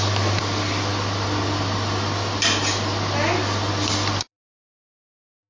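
Chocolate tempering machine running with a steady low hum, joined by faint clinks and distant murmuring. The hum steps down slightly under half a second in, and all sound cuts off abruptly about four seconds in.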